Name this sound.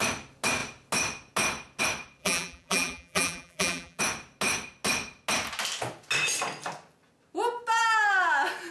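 hammer and chisel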